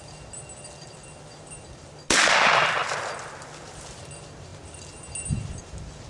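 A single shotgun shot about two seconds in, sharp and loud, its report echoing and fading over a second or so. It is a hunter's shot at a cottontail rabbit.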